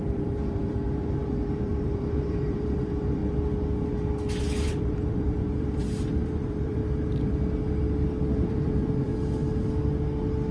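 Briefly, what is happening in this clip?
Passenger train running, heard from on board: a steady low rumble with a motor whine that slowly rises in pitch as the train gathers speed.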